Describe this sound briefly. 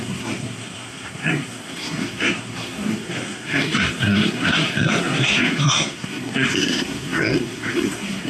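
Several pigs grunting on and off.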